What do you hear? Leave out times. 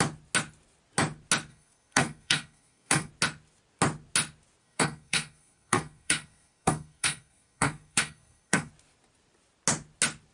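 Blacksmith's hammer striking a red-hot steel axe head on an anvil to forge the blade, each blow ringing briefly.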